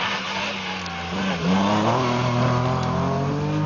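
Rally car engine pulling hard: a steady note that dips briefly about one and a half seconds in, then rises steadily in pitch as the car accelerates.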